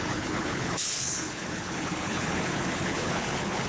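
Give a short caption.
A convoy of heavy diesel trucks rolling past at low speed, engines running steadily.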